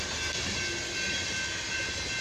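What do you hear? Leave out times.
Freight train of coal hopper cars rolling steadily past on the rails.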